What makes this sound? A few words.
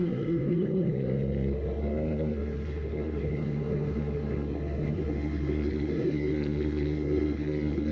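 motorcycle engine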